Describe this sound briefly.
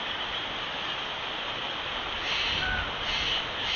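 Bald eagle calling.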